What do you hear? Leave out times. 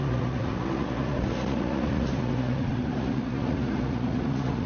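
Cummins L10 diesel engine and ZF Ecomat automatic gearbox of a Leyland Lynx Mk2 bus, heard from inside the saloon while the bus is under way. The engine note rises and drops several times as the bus changes speed.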